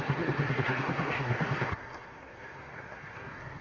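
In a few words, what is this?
engine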